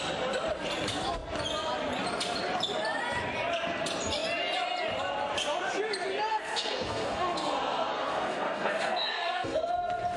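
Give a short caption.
Basketball dribbling on a hardwood gym floor under steady, dense crowd chatter, echoing in a large hall.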